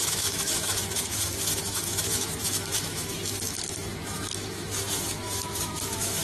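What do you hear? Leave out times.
Disposable plastic food gloves crinkling and rustling as hands pull apart and shape sticky glutinous rice dough.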